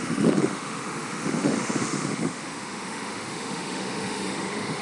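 Distant steady jet noise from a Boeing 737-800's CFM56 engines as the airliner climbs away after takeoff, with brief louder rushes about half a second in and again around two seconds in.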